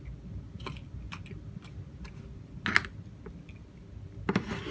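Small clicks and taps of an iPhone 6s and its small parts being handled during a teardown, with a sharp click about two and a half seconds in and a knock followed by a brief scraping near the end.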